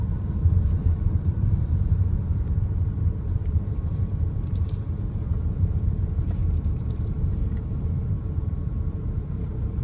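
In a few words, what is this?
car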